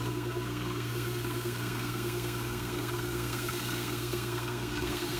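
A steady low mechanical hum with a few held low tones, even and unchanging throughout.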